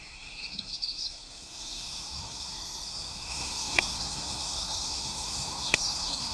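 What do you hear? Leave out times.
Kitchen knife slicing zucchini and onion on a wooden cutting board.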